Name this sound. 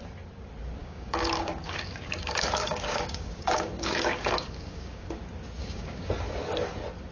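liquid pouring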